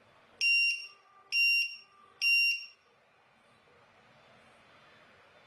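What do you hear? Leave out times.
Matek lost-model finder buzzer beeping in a high-pitched tone.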